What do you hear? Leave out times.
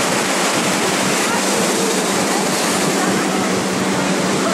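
Pacific surf breaking and washing up a sandy beach, a steady rushing hiss, mixed with a little wind.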